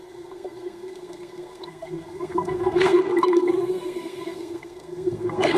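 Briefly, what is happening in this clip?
A scuba diver's exhaled air bubbling and gurgling underwater.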